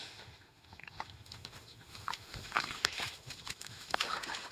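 Hands squelching and scooping through wet mud and grass at the edge of a muddy pool, making irregular wet slaps and sharp clicks that come more often in the second half.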